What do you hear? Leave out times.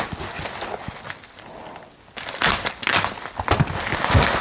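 Plastic bubble wrap crinkling and crackling as a packed product is unwrapped by hand.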